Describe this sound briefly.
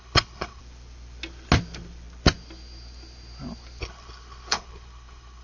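About eight sharp clicks and pops at irregular intervals from the opened Panasonic RX-5250 boombox as its switches and knobs are worked after it is switched to radio.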